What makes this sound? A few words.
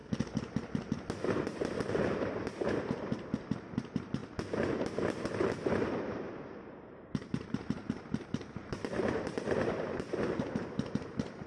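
firecrackers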